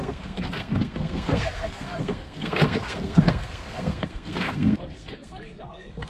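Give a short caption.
Wind rumbling on the microphone of a small sailing dinghy in light air, with water sounds against the hull and short knocks and rustles.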